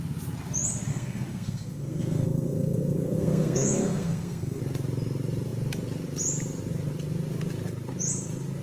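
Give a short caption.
A motor engine running steadily with a low hum.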